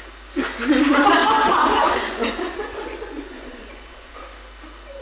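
A burst of laughter from a small audience, starting a little under half a second in and fading out over the next two seconds.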